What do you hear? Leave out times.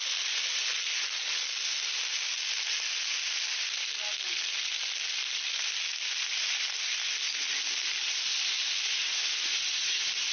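Malabar spinach (pui) stalks sizzling in hot oil in a pan, a steady loud hiss of frying.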